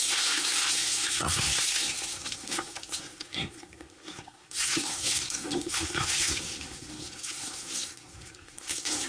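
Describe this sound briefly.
Water being thrown over pigs, splashing onto them and the concrete pen floor in two long rushes, while the pigs grunt.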